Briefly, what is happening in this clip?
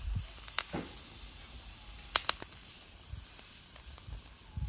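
Lamb chops and boerewors sizzling on a braai grid over hot coals. The sizzle starts suddenly as the meat goes down.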